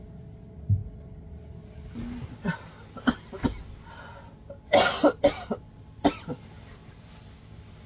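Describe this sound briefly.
A person coughing in a small room: a few short coughs.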